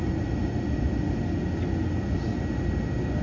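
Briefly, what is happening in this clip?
Steady low rumble and hum inside a Bombardier ART light-metro car on the Yongin EverLine, with a faint steady whine above it, as the train runs into a station and stands at the platform.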